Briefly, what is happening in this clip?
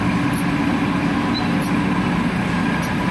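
Metal lathe running with a 30 mm drill bit boring into a spinning metal workpiece.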